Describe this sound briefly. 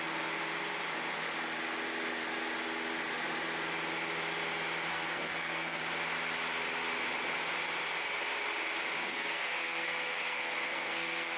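Single-engine light airplane's piston engine running steadily, heard inside the cabin.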